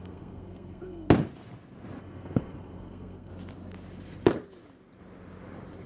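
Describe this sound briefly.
Aerial firework shells bursting overhead.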